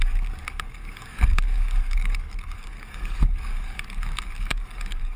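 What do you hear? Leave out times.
Mountain bike descending a rough gravel and rock downhill trail at speed: continuous rush of wind over the helmet microphone and tyres rolling over loose gravel, with frequent sharp rattles and knocks from the bike over the rough ground.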